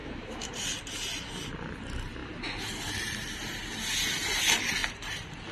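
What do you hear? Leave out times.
A cat brushing its fur and nose against the phone right at the microphone.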